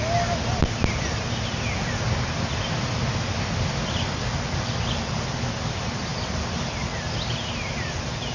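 Two sharp cracks a fifth of a second apart about half a second in, an arrow shot from 50 yards striking the target butts. Faint bird chirps come and go over a low steady outdoor hum.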